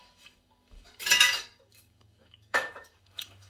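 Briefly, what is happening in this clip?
Kitchenware being handled on a counter.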